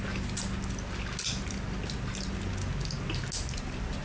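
Wet mouth sounds of a person eating rice and saucy pork by hand: chewing, with a few sharp lip smacks, and a finger sucked clean near the end. A steady low hum runs underneath.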